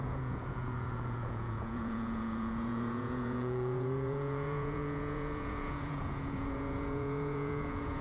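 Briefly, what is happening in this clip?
Motorcycle engine heard from the bike over road and wind noise.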